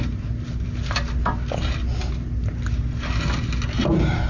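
Metal clunks and light clicks of a tubular step bar being worked loose from under a 1992 Ford Bronco: a heavy clunk at the start, a few small clicks, then another clunk about four seconds in.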